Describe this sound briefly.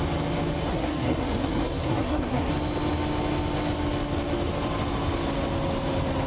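A Volvo B7TL double-decker bus on the move, heard from inside: engine and running noise topped by the loud whine of its cooling fan.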